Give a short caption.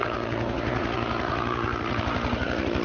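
Helicopter flying overhead with a steady rotor and engine drone.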